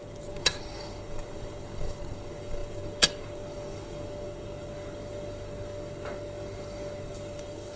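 A few light clinks of china dishware, the sharpest about three seconds in, over a faint steady hum.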